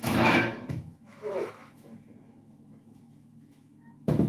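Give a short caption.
Plastic fridge drawers and shelves being pulled out and handled: a few sliding scrapes and knocks.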